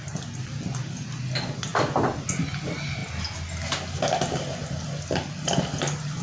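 Sliced onions frying in hot oil in a kadai: faint, irregular crackles and pops, with a low steady hum underneath.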